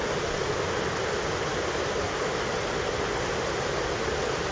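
Steady, even hiss of heavy rain in a thunderstorm recording, with no thunderclaps in this stretch.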